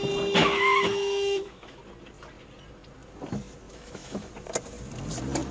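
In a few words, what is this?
car horn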